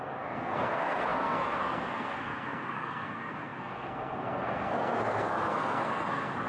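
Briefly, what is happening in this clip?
A freight train approaches with a low rumble that builds steadily, after two loud rushing swells of noise.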